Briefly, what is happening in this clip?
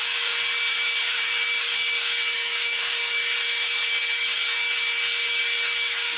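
Hand-held hair dryer running on medium heat and high airflow. It makes a loud, steady rush of air with a constant hum and a fainter high whine.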